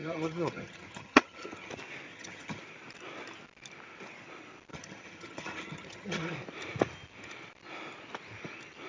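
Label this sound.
footsteps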